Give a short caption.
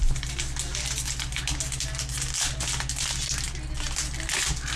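Foil trading-card pack wrapper being torn open and crinkled by hand, an irregular crackling throughout.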